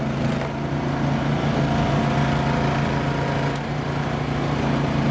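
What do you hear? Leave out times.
Chainsaws cutting through large firewood log rounds, the engine pitch dipping and recovering again and again as the chain loads up in the wood.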